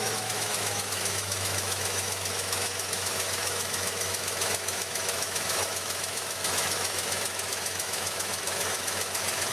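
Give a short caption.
A Stripe Hog truck's ultra-high-pressure water-blasting rig runs steadily, stripping painted bike-lane lines from the asphalt. Its engine and pump make a loud, even drone.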